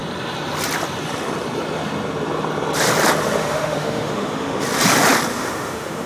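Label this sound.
motorboat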